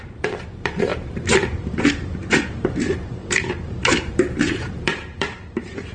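A spatula knocking and scraping against a mixing bowl as thick macaroni and cheese is scooped and shaken out into a baking pan, with sharp knocks about two or three a second.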